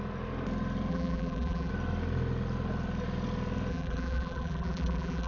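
Boat engine running steadily at trolling speed, an even hum heard from on board. A few faint ticks near the end.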